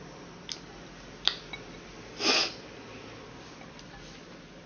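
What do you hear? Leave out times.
A person eating noodle soup: quiet chewing.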